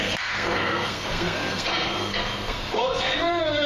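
Performers' voices on a small stage, no clear words, with one sharp knock about half a second in. Near the end a drawn-out voiced sound slides down in pitch.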